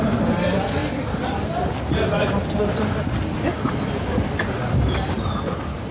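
Footsteps of several people walking on pavement, with indistinct talk among them.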